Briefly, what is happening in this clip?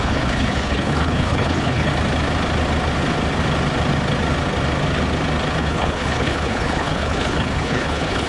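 Kenworth C500 off-road dump truck's diesel engine running steadily at a low idle while the raised dump body lowers.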